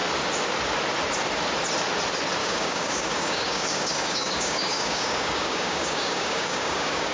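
Steady rush of whitewater rapids on the River Nile, with a small bird's short high chirps scattered over it, clustered about three and a half to four and a half seconds in.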